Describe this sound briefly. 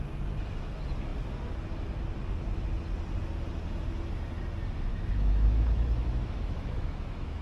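Car driving along a highway: steady tyre and road noise with a low engine hum.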